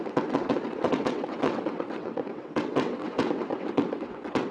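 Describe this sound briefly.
Fireworks going off: a dense, continuous run of sharp bangs and crackling from shells bursting.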